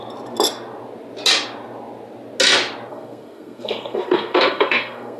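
Small metal screws and hand tools clinking against each other and on a workbench during disassembly. The clinks are sharp and separate at first, then several come in quick succession near the end.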